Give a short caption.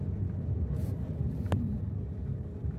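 Car driving, heard from inside the cabin: a steady low rumble of engine and tyres on the road, with occasional brief knocks.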